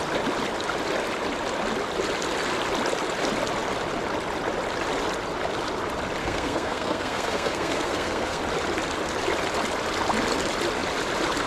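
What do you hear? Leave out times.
River water rushing steadily, an even noise throughout.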